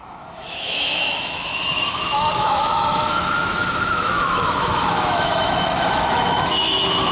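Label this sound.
siren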